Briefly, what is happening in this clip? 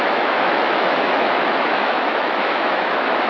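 Ocean surf: a steady, even wash of waves with no single breaker standing out.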